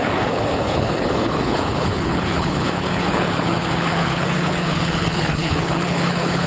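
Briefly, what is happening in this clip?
Quadcopter's electric motors and propellers heard through the onboard camera's microphone during a descent, under a loud rush of air.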